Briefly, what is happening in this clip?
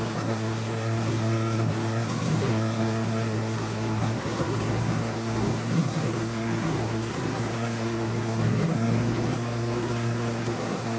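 Suzuki outboard motor running at a steady speed, driving a boat across open water, with the rush of the wake and water under it.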